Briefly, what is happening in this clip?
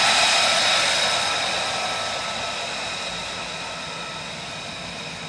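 F-35B Lightning II's F135 turbofan engine at taxi power: a high, steady multi-tone whine over a rushing jet noise.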